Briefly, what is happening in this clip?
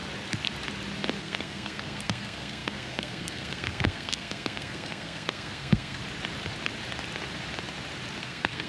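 Steady rain falling: a continuous hiss broken by frequent irregular sharp taps of raindrops landing close by.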